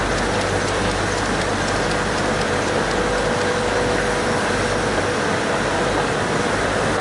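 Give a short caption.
Heidelberg Speedmaster SM74 five-colour sheetfed offset press running: a steady mechanical drone with a low hum and a faint whine, with no change in pace.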